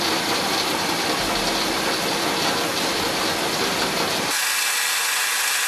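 Metal lathe running with a carbide boring bar taking a very light cut inside a milling spindle's Morse taper 2 bore, a steady even machining noise. About four seconds in, the lower part of the sound drops away abruptly, leaving a thinner, higher hiss.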